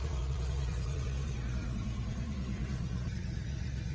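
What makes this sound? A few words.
car engine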